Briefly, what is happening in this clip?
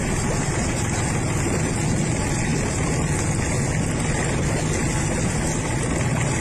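Motorboat engine running steadily as the boat cruises, with water rushing past the hull.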